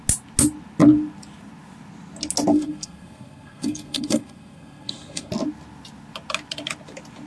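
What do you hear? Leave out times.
Plastic building bricks clicking and snapping into place as pieces are pressed onto a brick-built model car.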